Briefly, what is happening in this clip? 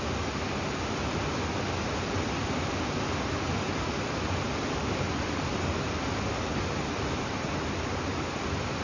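Heavy rain falling steadily on a tin roof, a dense, even hiss of countless drops with no let-up.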